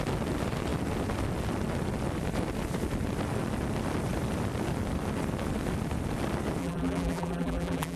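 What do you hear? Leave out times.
Steady whir of a multirotor drone's motors and propellers, heard through its onboard camera, with wind buffeting the microphone.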